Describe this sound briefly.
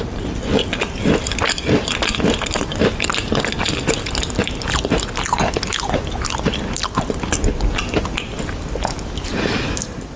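Close-miked biting and chewing of a vanilla-cream macaron, the shell crackling in many small clicks.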